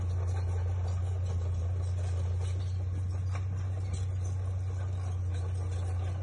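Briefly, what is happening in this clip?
Diesel engine of heavy earthmoving machinery running steadily, a deep, constant low hum with no change in speed.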